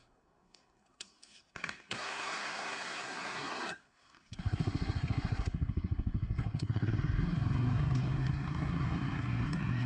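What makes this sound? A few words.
ATV engine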